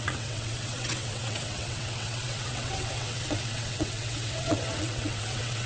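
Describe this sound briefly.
Steady hiss with a low hum underneath, broken by scattered sharp clicks and knocks.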